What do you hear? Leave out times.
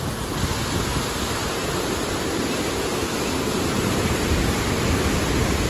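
Fast, foaming river water rushing steadily, a constant loud rush of white water.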